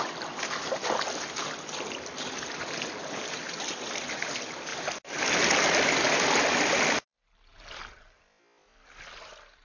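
Footsteps crunching on the wet gravel bed of a canyon stream over running water. After a cut about five seconds in, a shallow stream rushes louder over rocks for about two seconds and stops abruptly, leaving only faint brief sounds.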